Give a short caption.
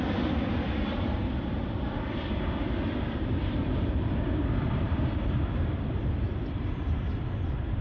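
Qantas Boeing 747-400ER's four GE CF6 turbofans at takeoff thrust as the jet lifts off and climbs past: loud jet noise with a high whine that slowly falls in pitch.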